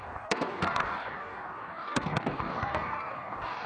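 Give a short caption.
Aerial fireworks display.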